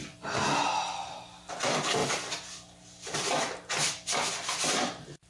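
Handling noise from a phone being fumbled with and picked up off a wooden table: a series of rustles and knocks that cuts off abruptly near the end.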